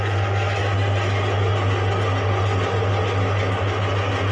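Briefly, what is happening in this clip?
Electric drum-type drain cleaning machine running steadily, a constant motor hum as its spiral cable turns inside a clogged bathroom floor drain to clear the blockage.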